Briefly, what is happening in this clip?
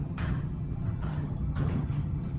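Genie 1.25 HP belt-drive garage door opener running, lowering a sectional steel garage door: a steady motor hum with the rumble of the moving door. Several sharp clacks come along the way as the door travels down.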